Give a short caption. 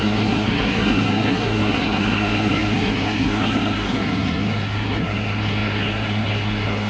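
Outboard motor of a small open boat running steadily, heard from aboard as the boat moves along.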